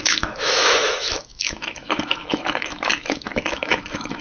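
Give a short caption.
Close-miked eating sounds: a person chewing and crunching food in the mouth, a dense run of small crunches with short pauses.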